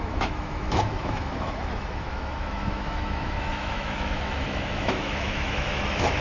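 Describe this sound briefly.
Electric rebar bending machine running, its motor and gearbox humming steadily as the turntable bends a steel reinforcing bar.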